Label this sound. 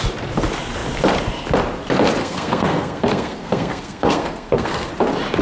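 people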